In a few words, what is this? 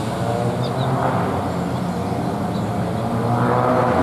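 electric train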